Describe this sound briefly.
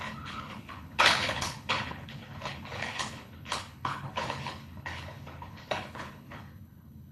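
Plastic toy dump truck batted and shoved by a cat's paw across a tiled floor: a run of a dozen or so light plastic knocks and clatters.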